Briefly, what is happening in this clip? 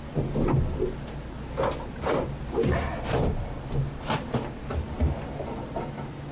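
Scattered light clicks and knocks of handling.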